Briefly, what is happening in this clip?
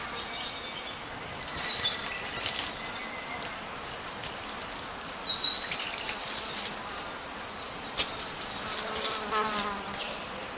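Dry leaf litter rustling and crackling in irregular bursts as a short-beaked echidna forages and pushes through the leaves.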